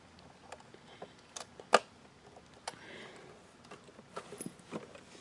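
Scattered small clicks and taps of hands handling the white plastic case of a Synology DS215j NAS, with one sharper knock about two seconds in.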